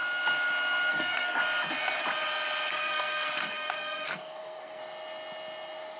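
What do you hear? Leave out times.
Compact dye-sublimation photo printer printing a card colour by colour: a steady motor whine as the paper is drawn through each pass.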